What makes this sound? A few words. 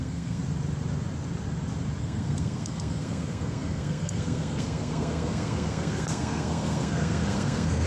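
traffic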